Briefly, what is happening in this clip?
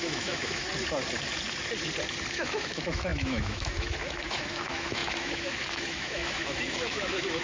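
Steady trickle of a small garden stream.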